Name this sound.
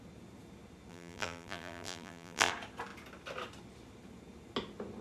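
spice jars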